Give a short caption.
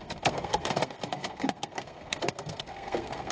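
Heavy storm rain pelting down: a dense, uneven patter of countless small impacts with a surging, gusty loudness.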